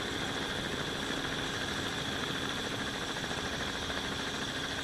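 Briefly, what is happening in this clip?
A camera drone's motors and propellers whining steadily, heard from on board, with a few constant high tones over an even hum.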